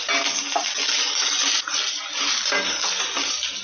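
Wooden spatula stirring and scraping potatoes, peanuts and green chillies in a wok, with irregular scrapes and knocks against the pan. A steady sizzle of frying in ghee runs underneath.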